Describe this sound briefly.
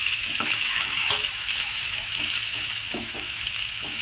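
Freshly added chopped onions sizzling steadily in hot oil as they start to sauté, stirred with a wooden spatula that knocks and scrapes against the pan now and then.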